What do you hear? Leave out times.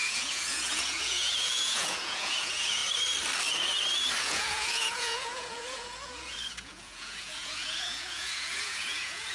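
1/8-scale brushless 6S electric RC GT cars, among them a Serpent SRX8 GTE, racing round the track: the motors give a high whine that rises and falls as the cars accelerate and brake.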